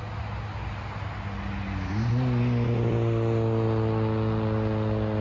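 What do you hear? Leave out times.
Jet engines of a Boeing 777-300ER on final approach: a steady low rumble.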